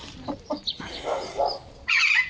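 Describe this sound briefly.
Domestic chickens.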